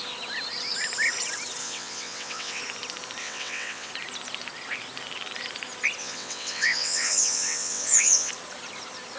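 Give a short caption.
Evening birdsong: several small birds chirping and whistling in short, scattered phrases and quick sweeping notes, over a steady faint hiss.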